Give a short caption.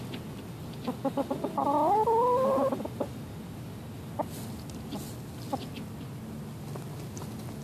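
Backyard hens clucking in short runs.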